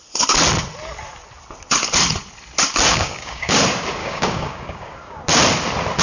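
3-inch aerial firework shell fired from a mortar tube: a loud launch bang about half a second in, then a string of sharp bangs over the next few seconds, with a big burst in the sky near the end.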